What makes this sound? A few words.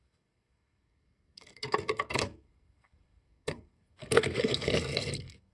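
knife chopping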